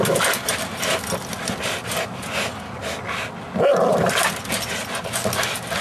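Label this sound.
dog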